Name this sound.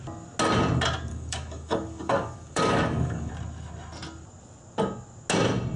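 hammer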